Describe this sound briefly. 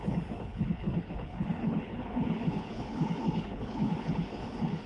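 Keikyu 1500-series electric train passing a level crossing without stopping, its wheels clacking in a quick regular rhythm over the rail joints.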